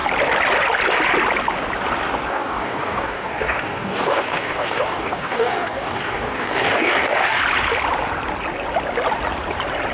The lapping of the waves, White Sea, Russia - The lapping of the waves
The lapping of the waves.
Плеск морских волн.